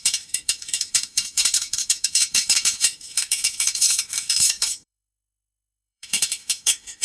Sound effects > Objects / House appliances
sword or knife binding pushing and rattling noise sound 07142025
recordings of swords or knives binding, pushing and rattling sounds I use 2 cleaver knifes and then shake them while holding the handle to create the rattle sound. can be used for characters are in a sword lock.
rattle, metal, combat, battle, TMNT, medieval, blade, samurai, ninjutsu, melee, kung-fu, pushing, martialarts, sword, binding, attack, metallic, weapon, swords